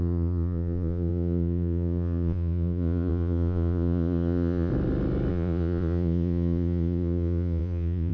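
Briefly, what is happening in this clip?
Dirt bike engine running at speed, its pitch rising and falling again and again as the rider accelerates, shifts and backs off the throttle.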